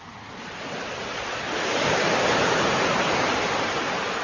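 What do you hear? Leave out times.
Ocean surf.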